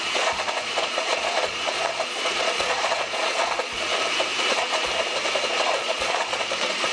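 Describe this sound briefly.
Countertop blender with a glass jar running steadily, grinding fresh corn kernels into a thick masa with no liquid added, a heavy load for an ordinary blender, while a spatula is worked down through the lid to keep the mix moving. Kernels knock against the jar throughout.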